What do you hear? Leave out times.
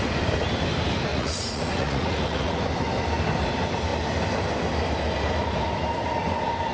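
Long double-stack intermodal freight train rolling past close by: a steady rumble of steel wheels on rail with clickety-clack over the joints.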